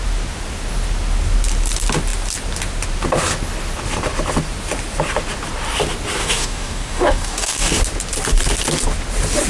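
Handling noise: a run of irregular clicks, taps and light rustles as hands move and set down small objects on a table, over a low rumble from the camera being handled. The clicks are busiest a couple of seconds before the end.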